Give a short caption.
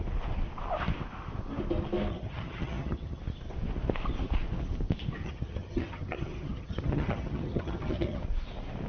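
Hands working wet shampoo and conditioner lather through a horse's tail, a scattered rubbing and squelching, with irregular footsteps and knocks on the wet concrete floor as the handler walks around the horse.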